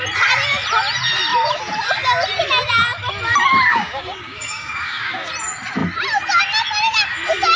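Several young girls chattering and calling out over one another as they play together, their high voices overlapping throughout.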